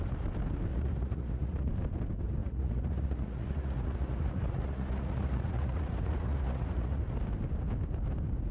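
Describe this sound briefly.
Wind buffeting the microphone of an action camera mounted on the outside of a moving car: a steady, loud rush of noise, heaviest in the low end, with the car's running noise beneath it.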